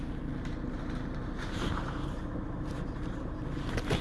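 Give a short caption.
Engine of a Mercedes-Benz Citaro G C2 articulated city bus idling steadily while the bus stands at a stop, with many sharp clicks and crackles over it.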